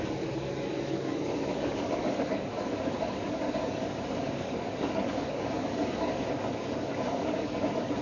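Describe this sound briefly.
Pellet mill running steadily, a constant machine hum, as it presses bentonite into cat-litter pellets.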